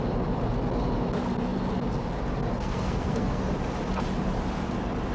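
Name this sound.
car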